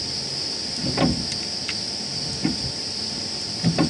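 Brake pedal of a Dodge Grand Caravan being pumped in short strokes to push a new rear caliper's rewound piston back out against the pads. Three faint mechanical knocks come about a second and a half apart, the last one doubled. Crickets chirr steadily in the background.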